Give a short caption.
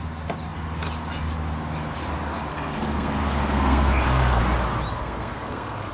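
Small birds chirping repeatedly.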